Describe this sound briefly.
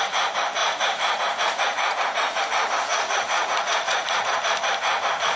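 H0 model steam locomotive's sound decoder: a steady hiss of steam.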